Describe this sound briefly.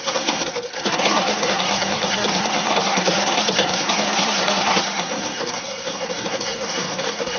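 Janome New Home 552 electric sewing machine running steadily as it stitches through eight layers of denim, with short slowdowns.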